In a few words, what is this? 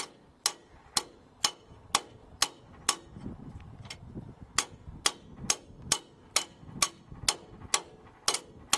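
hammer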